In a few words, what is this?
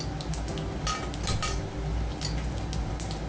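mustard seeds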